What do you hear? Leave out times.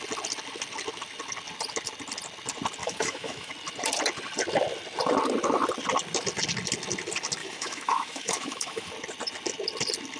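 Motorized plastic toy train, heard close up from a webcam riding on it.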